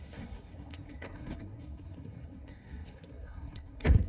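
Light rattles and clicks over a low outdoor rumble, then a single heavy thump near the end of a car door shutting.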